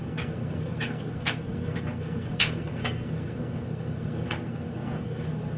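A spoon clicking and scraping against a mixing bowl and baking tray as cookie dough is dropped onto the tray, over a steady low hum. Near the end a domestic cat gives a short, high, wavering meow.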